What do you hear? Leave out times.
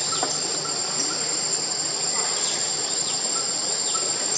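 Steady chorus of insects: a constant high-pitched buzz with a thin whine above it, with faint scattered clicks and rustles.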